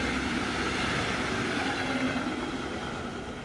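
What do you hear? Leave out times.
A train passing on the tracks.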